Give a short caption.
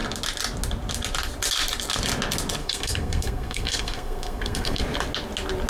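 A foil trading-card pack wrapper crinkling and tearing as it is pulled open by hand.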